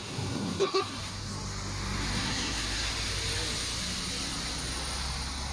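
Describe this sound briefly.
Lorries driving past with their diesel engines running and pulling away, their pitch climbing as they accelerate.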